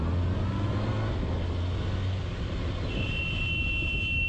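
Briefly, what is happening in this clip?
Kawasaki ZX-6R's inline-four engine running at low road speed in traffic, a steady low engine note with road noise.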